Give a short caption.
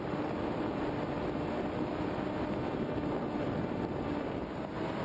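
Electric motor and propeller of an FPV model aircraft heard from its onboard camera.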